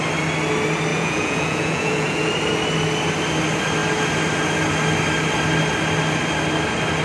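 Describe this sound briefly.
ETS electric train's traction motors whining as it pulls away from the platform.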